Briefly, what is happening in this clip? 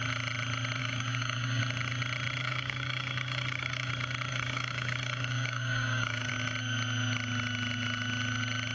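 Radio-controlled model helicopter's motor and rotor running steadily in flight, heard close up from a camera mounted on the helicopter itself.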